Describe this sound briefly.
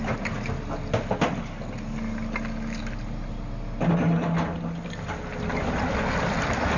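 Volvo EC380 excavator running steadily, its diesel engine and hydraulics working while the steel bucket scrapes and clatters through broken slate slabs, with sharp knocks of stone on steel now and then.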